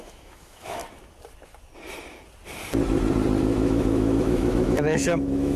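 Kawasaki Z900's inline-four engine starts suddenly about halfway through and runs at a steady idle.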